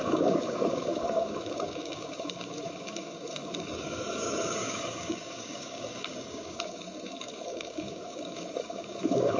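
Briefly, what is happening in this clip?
Scuba regulator breathing heard underwater.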